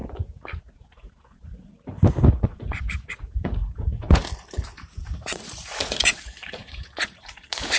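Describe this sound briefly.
White call ducks quacking in short, scattered calls, in quick runs in places, with a few sharp knocks in between.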